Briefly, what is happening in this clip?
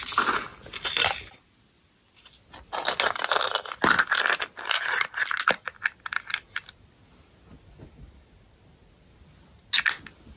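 Plastic spoon scooping foam beads and sprinkles and scattering them into a glass dish of slime clay, a crackly rustling that comes in patches.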